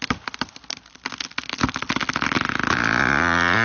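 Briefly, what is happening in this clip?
Large tree's wood cracking and splintering as it gives way.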